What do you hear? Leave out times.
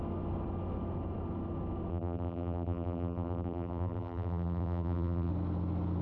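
Cabover semi-truck's diesel engine running steadily at highway speed, with a constant rush of tyre and wind noise. The engine's low drone changes tone a few times along the way.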